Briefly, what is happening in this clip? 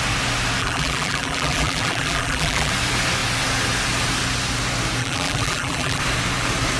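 Model W7/E7-series Shinkansen train running on a layout's viaduct track: a steady whir and rail rumble, with a constant low hum underneath.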